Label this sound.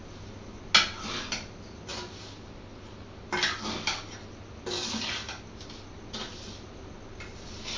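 spoon and pan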